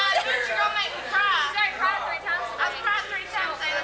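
Several teenage girls chattering, voices overlapping and too jumbled to make out words.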